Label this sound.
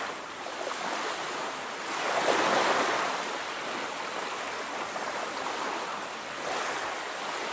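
sea waves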